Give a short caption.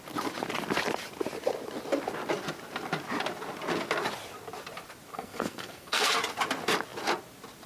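Rustling of a nylon carry bag and irregular clinks and clatters of a FireHiking folding titanium wood stove's thin metal panels as it is taken out of the bag and unfolded.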